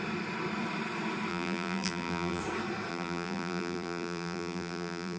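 Gas cartridge blowtorch flames hissing steadily while they heat a knife blade to hardening temperature. A sharp click about one and a half seconds in, as a second torch is lit and joins the first.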